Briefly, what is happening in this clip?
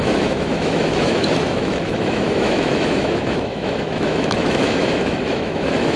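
Steady rush of wind buffeting the microphone of a camera on a road bike at speed, mixed with tyre and passing-traffic noise.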